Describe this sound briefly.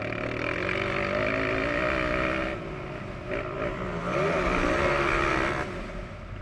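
Motocross dirt bike engine under race riding, with the revs repeatedly climbing hard and falling away as the throttle is opened and shut through corners and straights. It is heard from a camera mounted on the bike itself.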